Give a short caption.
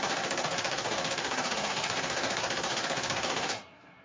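Massed machine-gun fire from the firing line, many automatic weapons shooting at once so the shots run together into a continuous barrage.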